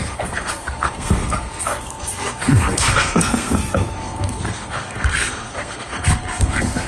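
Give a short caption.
Dog panting, with irregular soft thumps and scuffles throughout.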